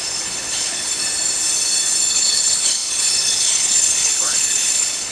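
Train rolling past with a steady rumble of wheels on rail and a high-pitched wheel squeal held on several steady tones.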